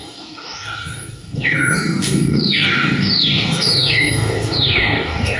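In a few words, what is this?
animal call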